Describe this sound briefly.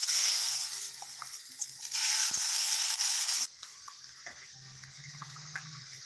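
Hot oil tempering of mustard seeds, curry leaves and golden-fried onions poured into a pot of sambar, sizzling in two loud bursts.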